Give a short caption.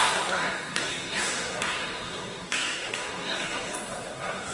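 Indistinct shouting from spectators and coaches, echoing in a large gymnasium, with a few short sharp sounds from the wrestling action.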